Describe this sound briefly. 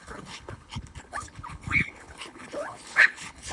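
Pomeranians barking in a string of short, high yaps that come in irregular bursts.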